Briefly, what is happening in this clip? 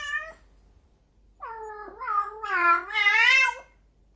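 A domestic cat meowing over and over.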